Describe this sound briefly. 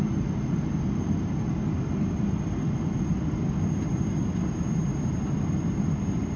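Steady cabin noise inside a Boeing 777-300ER in flight: a constant low rumble of airflow and its GE90 turbofan engines, with a thin high whine held over it.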